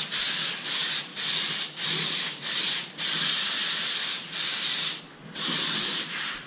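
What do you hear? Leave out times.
Hand spray bottle misting a ceramic coating onto a jet ski's surfaces.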